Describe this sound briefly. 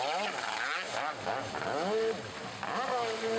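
Ported Yamaha 701 two-stroke twin of a stand-up jet ski, revved up and down in quick throttle blips as the ski carves and spins on the water.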